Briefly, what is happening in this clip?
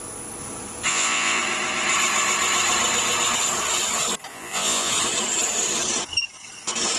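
Wood lathe turning at about 500 rpm while a 1-inch Forstner bit in a tailstock drill chuck bores into a spinning eucalyptus blank. A steady hum.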